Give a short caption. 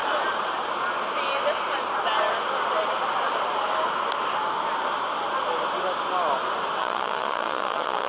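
Niagara's American Falls pouring onto the boulders at its foot: a steady, unbroken rush of falling water.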